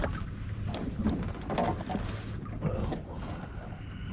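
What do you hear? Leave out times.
Scattered knocks, clicks and rustles as a crappie is unhooked and handled in a small fishing boat.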